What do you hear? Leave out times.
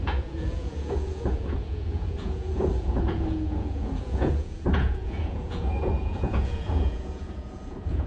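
Hanshin 5001-series resistance-control commuter train heard from inside the car as it slows into a station. Under a steady low rumble, its running whine slides gradually down in pitch, and the wheels click over rail joints.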